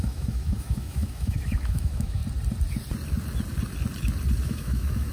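Wind buffeting the microphone: an irregular low rumble of thumps, with a few faint clicks about one and a half seconds in.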